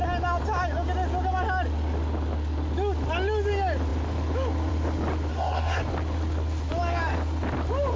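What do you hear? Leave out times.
Small outboard motor driving a Polycraft 300 Tuffy plastic boat at speed through choppy water: a steady low drone throughout, with indistinct voices calling out over it.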